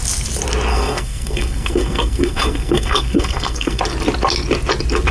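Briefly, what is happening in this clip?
Close-miked chewing of triple chocolate cheesecake: a steady stream of small mouth clicks over a low, constant hum.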